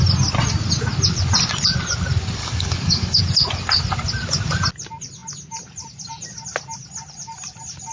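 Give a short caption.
Wood fire crackling under a corrugated metal sheet of roasting snails: frequent sharp pops and ticks over a steady hiss, with shells clicking as they are set down on the hot metal.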